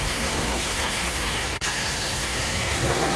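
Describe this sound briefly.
Steam locomotive cab noise: a steady hiss of steam over the running rumble of the engine.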